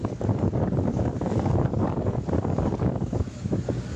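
Rustling and clattering as small silvery fish are scooped with a plastic basket and poured into plastic bags. Wind buffets the microphone, and a low steady hum runs underneath.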